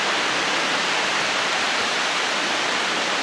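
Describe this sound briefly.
Wind rustling through leafy trees: a steady, even hiss that swells slightly.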